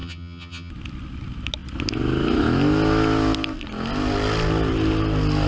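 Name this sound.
vehicle engine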